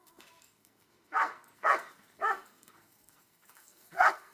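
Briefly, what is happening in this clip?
German shepherd barking during play, more than twenty short, sharp barks in runs of two to four.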